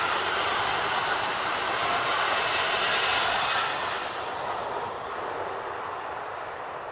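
Intermodal freight train wagons carrying road trailers and swap bodies rolling past on the rails with a steady rolling noise. The last wagon goes by about three and a half seconds in, and the sound then fades as the train draws away.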